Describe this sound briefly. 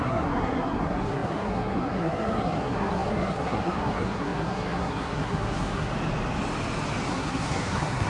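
Steady road traffic passing.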